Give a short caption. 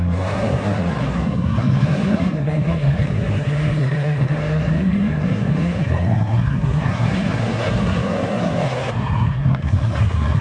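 Demolition-derby minivan and pickup engines revving hard and dropping back again and again as the vehicles ram and push each other, over a constant engine rumble.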